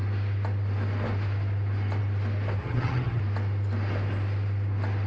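Automatic liquid pouch packing machine running: a loud, steady low hum with light clicks at uneven intervals, roughly once a second, as its mechanism cycles.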